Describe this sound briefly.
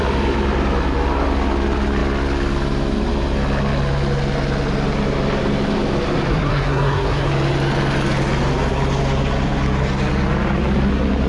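Helicopter running, a loud, steady drone of turbine and rotor with a fast low chop from the blades.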